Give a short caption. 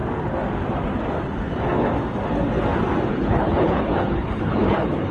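Twin-engine jet airliner on landing approach.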